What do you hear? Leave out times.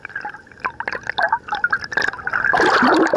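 Sea water sloshing and bubbling around an underwater camera just below the surface.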